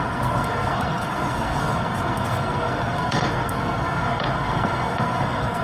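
A steady kitchen hum, broken by a few light taps and knocks as a hand presses rolled-out dough down flat on a dry griddle pan. The loudest is a double tap a little under three and a half seconds in, followed by three smaller ones.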